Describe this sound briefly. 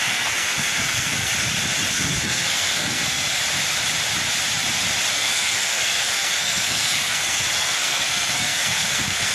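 River water running over a rocky bed, a steady rushing hiss, with irregular low gusts of wind buffeting the microphone.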